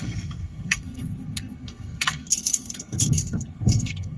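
Car engine running at low speed, heard from inside the cabin as a steady low hum, with scattered light clicks and jingles throughout.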